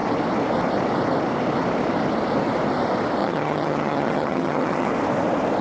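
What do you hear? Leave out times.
Water released through the Oker dam's outlets in two jets, crashing into the foaming basin below.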